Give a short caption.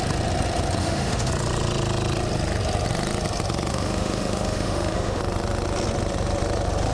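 Ural Tourist sidecar motorcycle's flat-twin engine running loudly close by.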